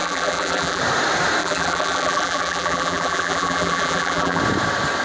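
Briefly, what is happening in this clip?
Tractor engine running steadily while pulling a multi-row precision planter through the field.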